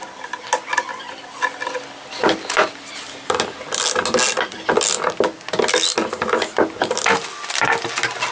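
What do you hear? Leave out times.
Scattered metallic clicks and clinks, some in quick runs, from the Hi-Lift jack's mechanism being fitted together and worked by hand during reassembly.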